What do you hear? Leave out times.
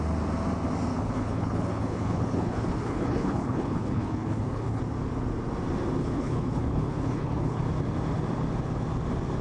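Outboard motor on a Nitro Z7 bass boat picking up speed.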